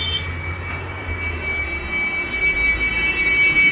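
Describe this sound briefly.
Road traffic.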